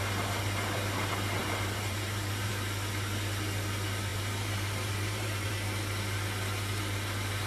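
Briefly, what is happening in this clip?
Hoover front-loading washing machine on its 9-minute Refresh cycle, the drum tumbling wet laundry with water sloshing over a steady low hum.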